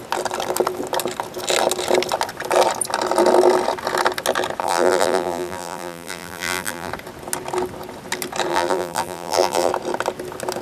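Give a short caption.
Paper template and foil-backed Dynamat sound-deadening sheet being handled, crinkled and pressed down by hand onto a bare steel car floor pan: a busy run of rustling, crackling, small clicks and taps that swells and fades.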